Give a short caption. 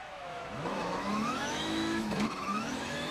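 A Nissan 200SX S13 drift car with a swapped-in VR38DETT 3.8-litre twin-turbo V6 revs up and down again and again through a drift, with tyres squealing.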